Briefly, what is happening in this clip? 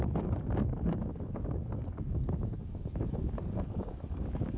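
Wind buffeting the camera microphone, rumbling and gusting unevenly.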